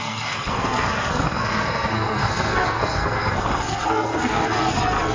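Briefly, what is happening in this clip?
Westland Sea Lynx naval helicopter in flight.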